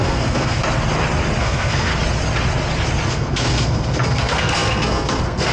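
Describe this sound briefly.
Stainless steel cutlery clinking and rattling as it is handled and dropped into a wire flatware rack, over the steady noise of a commercial dish room. The clatter comes in scattered clinks.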